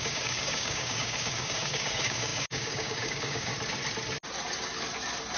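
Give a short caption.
Plastic granulator grinding red plastic runner scrap into granules, a steady, dense machine noise. The sound changes in character a few times.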